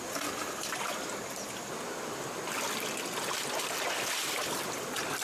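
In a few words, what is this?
water splashing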